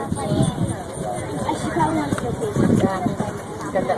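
Hoofbeats of a horse cantering on sand arena footing, under the chatter of voices nearby.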